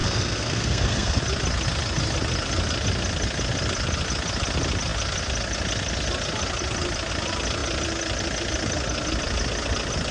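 An engine idling steadily, with a low rumble that swells briefly near the end.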